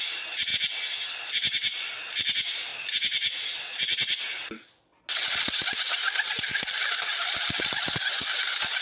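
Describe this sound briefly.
A feral pigeon flock feeding on grass: a dense crackle of rattling clicks and scuffling with no cooing.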